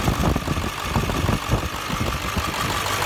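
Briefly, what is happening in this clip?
Ford 7.3 Powerstroke V8 turbodiesel idling steadily.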